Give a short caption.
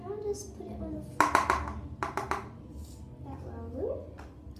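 Young girls talking quietly.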